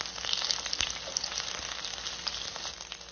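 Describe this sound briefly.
Chopped mushrooms and vegetables being mixed into pancake batter in a bowl, with a few light clicks.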